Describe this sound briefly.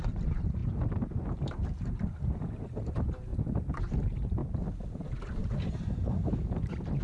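Steady wind buffeting the camera microphone aboard a small open fishing boat, a continuous low rumble.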